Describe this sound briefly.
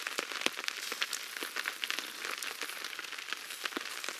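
Rain pattering steadily on a tarp overhead, thick with small sharp drop ticks.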